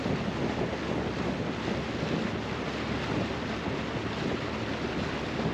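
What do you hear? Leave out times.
Steady wind noise buffeting the microphone on a pontoon boat.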